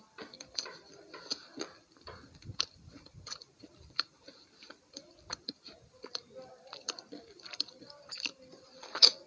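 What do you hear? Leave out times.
Slate pencil pieces being bitten and crunched between the teeth, close to the mic: sharp, irregular cracks and crackles with chewing in between.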